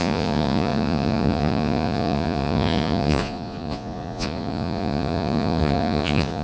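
Steady mechanical hum of a running kitchen appliance, with a low steady tone in it. A sharp tap about three seconds in and two lighter taps near the end.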